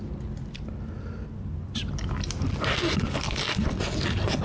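A crisp lettuce leaf wrapped around glass noodles being bitten and chewed close to the microphone: a run of wet crunches starting about two seconds in.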